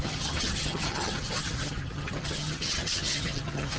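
Irregular rubbing and scraping strokes, the two loudest close together about three seconds in.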